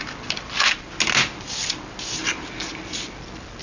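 Paper being handled and cut with scissors: rustling of a printed paper sheet with a few short, sharp snips, the loudest about one and a half seconds in.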